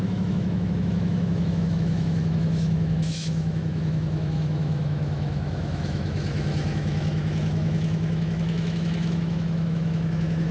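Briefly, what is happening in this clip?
Diesel switcher locomotive of the Indiana Harbor Belt hauling a freight train of covered hoppers and tank cars over a grade crossing.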